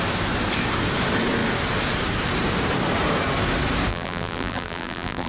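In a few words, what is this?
room ambience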